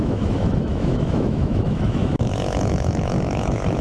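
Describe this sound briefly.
Wind rushing over the microphone of a camera on a moving Royal Enfield motorcycle, with the bike's engine running at steady highway speed underneath.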